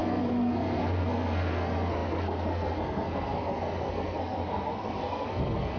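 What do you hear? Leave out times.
Locomotive-hauled train of 12-series passenger coaches rolling past along the platform, its wheels running on the rails.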